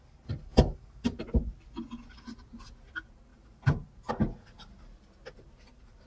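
Steel plates of a homemade welding magnet clicking and knocking as they are handled and fitted together by hand, with faint rubbing between. The knocks come in two short clusters: several in the first two seconds, then two or three more around four seconds in.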